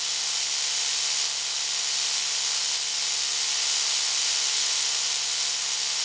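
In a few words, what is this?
belt grinder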